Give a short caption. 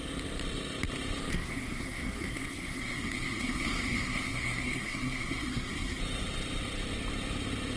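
Dirt bike engine running steadily as the bike rolls down a rough cobblestone track, with clattering over the stones.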